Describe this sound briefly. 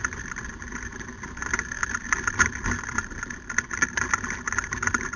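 Wheeled dog kart pulled by a sled-dog team, rattling and rumbling steadily as it rolls over a rough dirt trail, with many small clatters from the frame.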